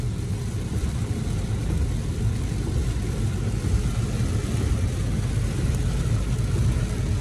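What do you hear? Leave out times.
Steady low rumble of a car driving on rain-soaked roads, heard from inside the cabin, with a fainter hiss of rain and wet tyres above it.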